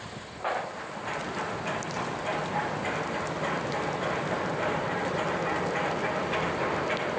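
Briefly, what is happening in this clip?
Passenger cars of a steam-hauled train rolling past, their wheels clicking rhythmically over rail joints.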